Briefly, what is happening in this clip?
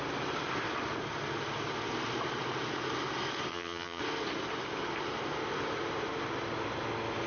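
Caterpillar 6015B hydraulic mining excavator working: its diesel engine and hydraulics run steadily under load as the bucket dumps dirt and rock into a haul truck and digs into the pile.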